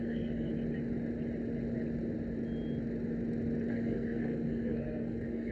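Steady engine-like drone at one constant pitch: a strong low hum over a dense rumble.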